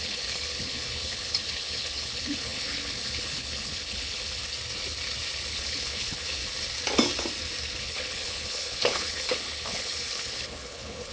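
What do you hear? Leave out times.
Meat and onions frying in a metal pot over an open wood fire.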